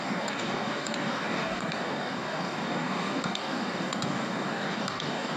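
Computer mouse clicking: about ten faint, sharp clicks, several in quick pairs, over a low steady hiss.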